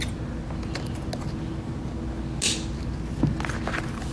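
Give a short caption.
Scissors snipping in scattered short, sharp clicks, cutting the card tag off a plush toy.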